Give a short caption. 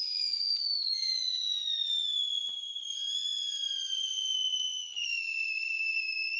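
Whistling fountain firework: the lit fuse hisses.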